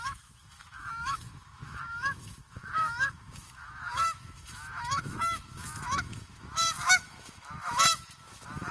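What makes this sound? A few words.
goose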